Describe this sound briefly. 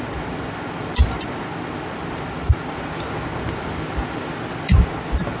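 Sparse clicks of a computer mouse and keyboard, irregularly spaced.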